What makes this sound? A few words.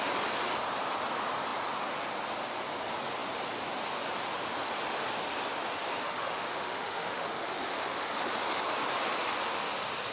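ocean waves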